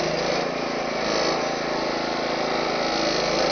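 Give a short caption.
Engine of a bitumen distributor truck running steadily while it sprays prime onto road base, slowly growing louder.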